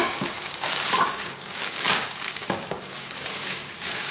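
A parcel being opened by hand: its packaging crinkles and tears in short, irregular rustles, with a couple of sharp clicks.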